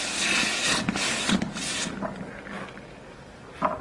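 Tempered steel axe head plunged into water to cool, hissing in about three quick surges over the first two seconds and then dying away; a short metal clink near the end.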